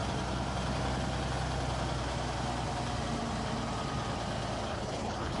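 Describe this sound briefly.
Cummins 855 turbo diesel inline-six of a 1976 Ford 9000 dump truck running steadily.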